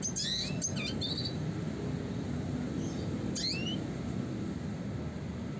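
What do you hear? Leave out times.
Male red siskin (Spinus cucullatus) singing.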